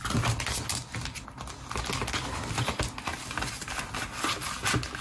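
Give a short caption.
Paper banknotes rustling and crinkling in the hands as they are counted and slid into the plastic pockets of a ring-binder cash envelope, with scattered soft clicks and taps.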